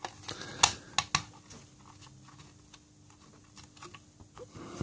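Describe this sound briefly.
Irregular metal clicks, clinks and scrapes of an old steel rim lock being reassembled by hand, its cover plate fitted onto the case and its parts handled, coming in clusters with short pauses between.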